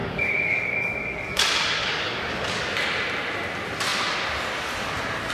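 Youth ice hockey play in an echoing rink: two sharp hits of stick, puck or boards, about two and a half seconds apart, each trailing off into the hiss of skates on the ice. A short steady high tone sounds for about a second near the start.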